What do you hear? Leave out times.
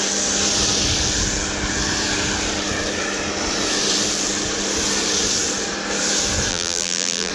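GreenWorks 1500 PSI electric pressure washer running steadily with a humming pump, under the loud hiss of an MTM PF22 foam cannon spraying snow foam.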